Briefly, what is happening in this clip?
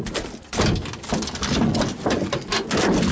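Irregular knocks and thuds on an aluminum boat deck around a freshly landed halibut, coming thick and fast.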